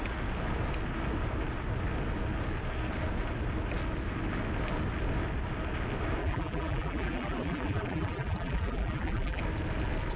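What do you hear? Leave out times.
Steady wind rumble on the microphone of a camera carried on an electric bicycle riding along a paved path, mixed with the bike's running noise.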